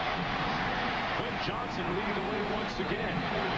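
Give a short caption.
Soundtrack of a television car commercial: a car driving fast, with engine and rushing noise, mixed with voices.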